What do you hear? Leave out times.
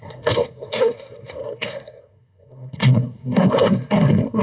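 Mattel Jackson Storm toy car being handled and pushed across a wooden tabletop.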